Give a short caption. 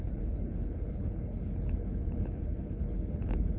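Steady low rumble of a car driving at speed on an expressway: tyre and road noise with the engine underneath.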